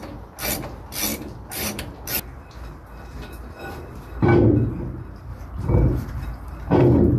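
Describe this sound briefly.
Workshop tool noises: a run of sharp clicks and two heavy knocks, more clicks.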